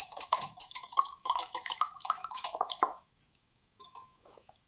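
Wire whisk beating eggs in a glass bowl: quick clicking of the wires against the glass with wet sloshing, stopping about three seconds in.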